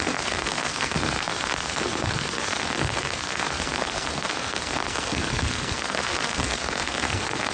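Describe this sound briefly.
Steady rain falling, an even hiss with many separate drops heard striking throughout.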